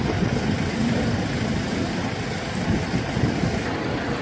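A bus engine idling: a steady low rumble.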